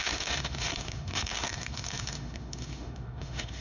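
Foil Magic: The Gathering booster pack wrapper being torn open and crinkled by hand. The crackle is loudest in the first second and a half, then fades to faint rustling.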